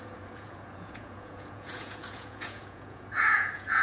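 Thin plastic shopper bags crinkling faintly as meat is packed into them, over a low steady hum. Near the end a crow caws loudly twice.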